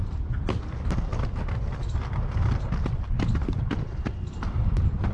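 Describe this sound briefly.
Inline skate wheels rolling over a concrete path, a continuous rough rumble.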